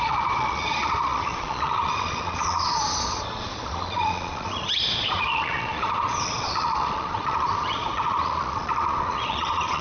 Field recording from the March-April 2009 field trip to the jungles of Corbett National Park, North India. Early morning ambience near camp
Uttarakhand, India, 31 March 2009